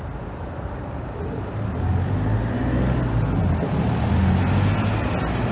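Street traffic noise, a low rumble of passing vehicles, growing louder about one and a half seconds in.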